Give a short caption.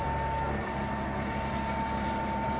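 ZTS 16245 tractor's diesel engine running steadily while pulling a corn seeder across the field, heard from inside the cab, with a constant high whine held over the engine drone.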